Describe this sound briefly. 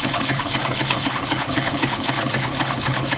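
Home-built beer-can gamma Stirling engine running, its wire crank and displacer linkage clattering in a fast, even rhythm over a steady hum.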